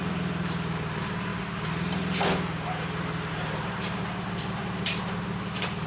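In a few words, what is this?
car engine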